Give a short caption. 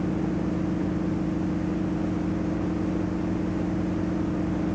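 A loud, steady low hum with two pitches, holding unchanged in level and pitch throughout.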